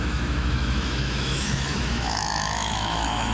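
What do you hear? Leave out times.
Case Series 2 backhoe loader's diesel engine running steadily close by.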